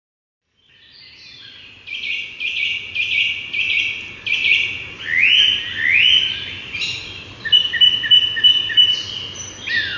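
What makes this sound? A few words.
bird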